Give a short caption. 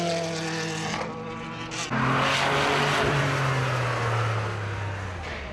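Racing car engines at high revs on a circuit, the pitch climbing and dropping through gear changes.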